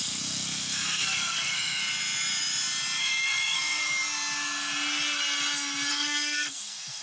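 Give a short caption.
Electric angle grinder running and grinding the steel of a rusty knife blade with an abrasive disc: a loud, continuous rasping hiss over the motor's whine.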